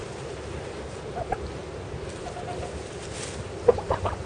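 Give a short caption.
White domestic goose working loose straw with its bill, the straw rustling.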